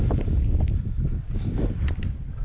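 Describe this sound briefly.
Wind buffeting the microphone of a camera riding along on a mountain bike over a dirt track, with the tyres running on loose dirt.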